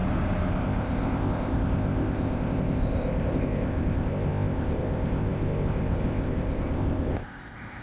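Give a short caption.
SANY motor grader's diesel engine running steadily under load as its blade pushes and spreads gravel, with a scraping, crunching noise under the engine.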